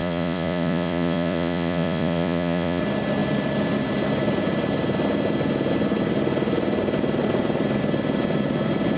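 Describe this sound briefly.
Airbus H125 (AS350 B3e) helicopter in flight, heard from inside the cabin: a steady drone of rotor and Arriel turboshaft engine with a constant high whine over it.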